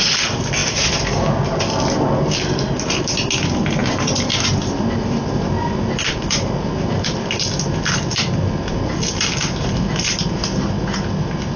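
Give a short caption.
Paper or plastic wrapper crinkling and tearing in gloved hands: a long irregular run of short rustles and rips.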